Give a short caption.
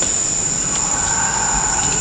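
Rainforest insect chorus: a steady high-pitched drone, with another insect calling just above it in short, regular pulses.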